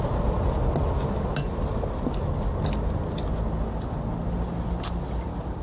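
A man eating from a wooden spoon with his mouth: lip-smacking and wet mouth clicks, the sharpest about one and a half seconds in. Under it runs a steady low rumble.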